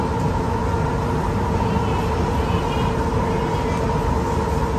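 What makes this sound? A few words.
room hum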